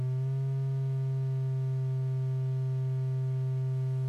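Befaco Even VCO's triangle-wave output sounding a steady tone on C as its fine-tune control is turned to bring it back in tune; the pitch wavers slightly near the start, then holds.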